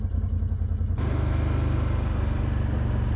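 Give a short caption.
ATV engine running steadily while riding, its note shifting up and down a few times with the throttle.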